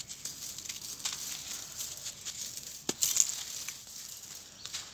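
Dry sand-cement chunks crunching and crumbling in bare hands, with grit and dust trickling down in a steady patter of tiny clicks. A sharper crack about three seconds in, as a piece breaks.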